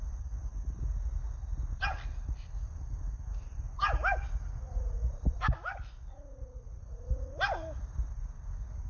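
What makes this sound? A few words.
dog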